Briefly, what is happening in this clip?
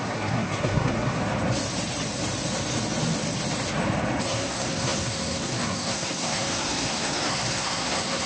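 SGL-104 automatic CNC screen printing machine for plastic bottles running, a steady, dense mechanical noise with no clear beat.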